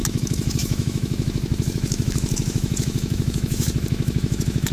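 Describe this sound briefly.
An engine running steadily at an even speed, a low rapid chugging, with scattered light clicks over it.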